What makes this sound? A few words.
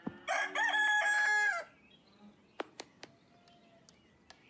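rooster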